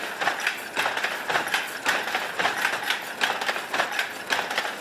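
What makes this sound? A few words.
loom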